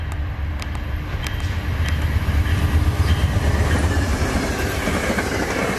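Amtrak passenger train passing at speed, led by a GE Genesis diesel locomotive. The locomotive's deep engine rumble peaks as it goes by, about two to three seconds in. After that the wheel-on-rail noise of the stainless-steel passenger cars takes over, with a few sharp clicks early on.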